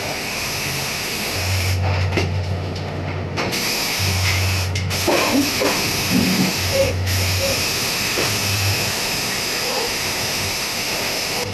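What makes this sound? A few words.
spray can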